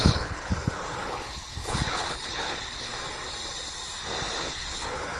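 Oxy-acetylene torch flame hissing steadily while it heats a steel tip being brass-brazed onto a circular saw blade, with a few low thumps in the first two seconds.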